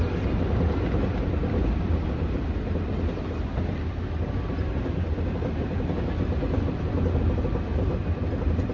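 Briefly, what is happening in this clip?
Vehicle driving along a gravel road: steady engine and tyre noise, with wind on the microphone.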